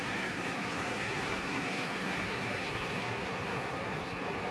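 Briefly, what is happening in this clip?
Japanese railway level-crossing warning bell ringing steadily while an electric train passes, its wheels clattering over the rail joints.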